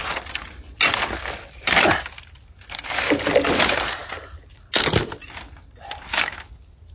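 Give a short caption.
Dry sticks and branches cracking, snapping and rustling as they are pulled from a pile of brushwood.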